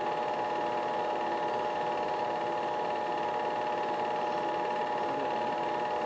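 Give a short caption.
Super 8 film projector running: a steady mechanical whir with a constant pitched hum that stays unchanged throughout.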